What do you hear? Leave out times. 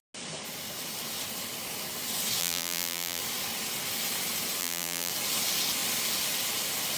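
Marinated chicken tikka pieces sizzling loudly in a hot nonstick frying pan over high heat.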